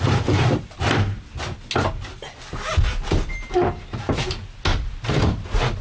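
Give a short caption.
Wooden shower-base frame being pushed and knocked into a snug fit on a van floor.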